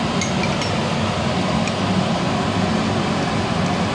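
Steady low background hum with a few faint clicks. Near the end, water starts pouring from a cup into a stone mortar of pounded chilli paste.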